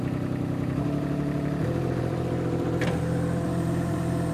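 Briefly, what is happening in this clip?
MultiOne articulated mini loader's engine starting on the key and settling into a steady run.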